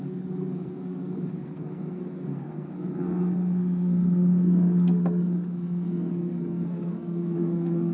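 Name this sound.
mechanical hum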